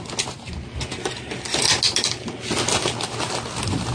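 Plastic packaging crinkling and rustling in short irregular spells, loudest about two seconds in, as taco seasoning is handled and measured out.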